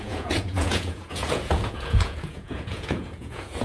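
Footsteps and scuffs on a mine's dirt and rock floor, irregular, with one sharper knock about two seconds in.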